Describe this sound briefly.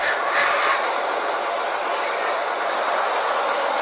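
A crowd of pigs screaming together in a dense, continuous din.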